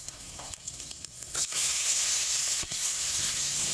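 Pork frying in a metal wok over a wood fire: a sizzle with a few sharp clicks in the first second and a half, then the sizzle turns suddenly much louder and hissier and stays so.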